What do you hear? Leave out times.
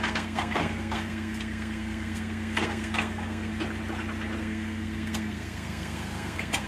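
Engine of a Blosi Zip self-propelled orchard harvesting platform running steadily, its pitch stepping up and down several times. Scattered knocks and clatters sound over it.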